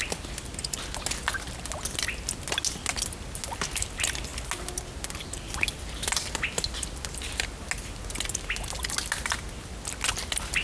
Small Shelter Cave, Don Robinson State Park, Cedar Hill, Missouri, USA - Don Robinson Small Cave Shelter
Recording within a small cave shelter in Don Robinson State Park. St. Louis entrepreneur Don Robinson, creator of Jyro Cola and Off stain remover, bequeathed his land in what was once remote Jeffco to the Missouri state park system. His bachelor hillbilly hideaway contained a cement pond where he would entertain weekend guests surrounded by stone arches rescued from the former Gaslight Square entertainment district of St. Louis. In an underground bunker with views into the swimming pool, he produced his soft drink and stain remover. The bunker, pool and arches have been replaced by a scenic overlook. His 100 year old stone house still stands, though I suspect it will likely succumb to becoming a rental facility, hosting weddings, with the beautiful LaBarque Hills serving as the photogenic background to the festivities. A nausea-inducing roller coaster of a ride will get you and your passengers to the park in Byrnesville.
Missouri, United States, May 2021